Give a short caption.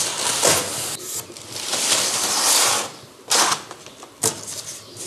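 Cardboard shipping box being opened by hand: the cardboard flaps rustle and scrape, with scattered knocks and thuds.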